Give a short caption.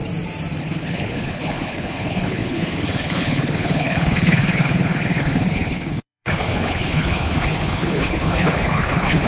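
Indistinct murmur of a gathered outdoor crowd, a steady bed of voices that swells and fades.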